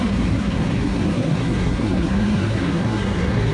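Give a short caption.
Bell 407 helicopter in flight, heard inside the cabin: a loud, steady drone of its turboshaft engine and rotors, with a faint steady whine on top.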